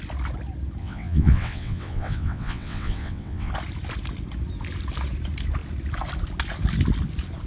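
Footsteps sloshing and splashing through shallow water and mud in a flooded rice paddy, with scattered small splashes and two heavier steps, one about one and a half seconds in and one near the end. Wind rumbles low on the microphone throughout.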